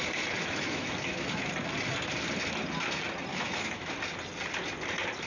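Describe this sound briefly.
Indistinct shop background noise: a steady noisy hum with faint, unclear voices and a few small clicks.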